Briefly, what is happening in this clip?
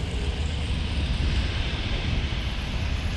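Airbus A380's four Engine Alliance GP7200 turbofans at takeoff power during the takeoff roll.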